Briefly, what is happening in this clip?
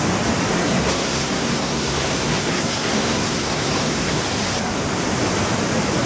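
Steady, unbroken rushing of a waterfall pouring over rocks.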